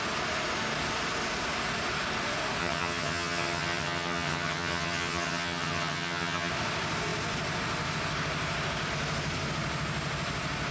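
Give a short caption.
C.R. Onsrud 145G18 CNC router running as it machines 2 mm acrylic sheet: a loud, steady machine noise.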